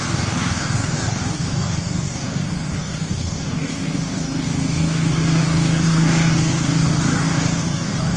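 A motor engine running steadily, its hum swelling a little about halfway through.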